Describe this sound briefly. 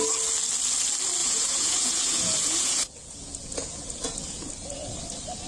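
Fish steaks frying in hot oil in a wok, a steady sizzle with the scrape of a spatula turning them.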